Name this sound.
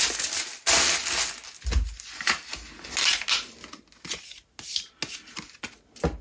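plastic wrapping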